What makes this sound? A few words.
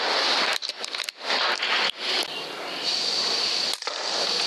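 air rifle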